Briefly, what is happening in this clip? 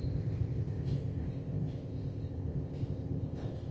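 Steady low rumble and hum of a glass panoramic lift cabin moving in its shaft, heard from inside the cabin, with a few faint clicks.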